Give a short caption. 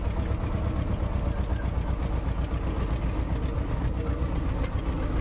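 Vladimirets T-25 tractor's two-cylinder air-cooled diesel engine running at a steady speed under way, a rapid, even train of firing pulses heard from the driver's seat right beside the exhaust stack.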